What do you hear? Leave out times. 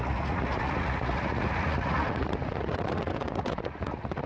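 Steady road and wind noise inside a moving car, with a low rumble.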